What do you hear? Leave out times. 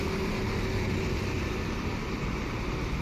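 Diesel engine of an intercity coach running at low revs as the bus pulls slowly away, a steady low hum over road noise.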